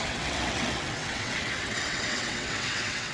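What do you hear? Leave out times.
Steady rain falling.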